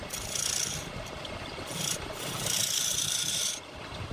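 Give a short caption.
A hand-held turning chisel scraping a spinning wooden spindle on a lathe, with the lathe running underneath.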